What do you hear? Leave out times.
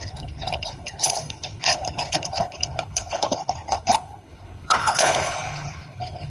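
Ratchet wrench with a spark plug socket clicking in short, irregular runs of ticks as spark plugs are loosened from the engine.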